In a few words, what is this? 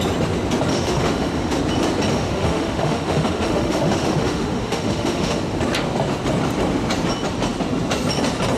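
freight train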